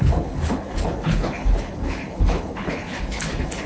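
Footfalls of a person running forward and back on a floor: uneven thuds about three a second, with light scuffs.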